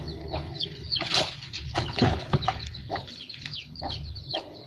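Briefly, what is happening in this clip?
Birds chirping rapidly in short, high, falling notes, with a few sharp knocks of tiles and boards being shifted in a debris pile.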